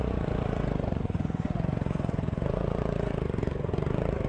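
Motorcycle engine running steadily with a rapid, even pulsing rumble, close up, as the bike is ridden slowly through shallow river water.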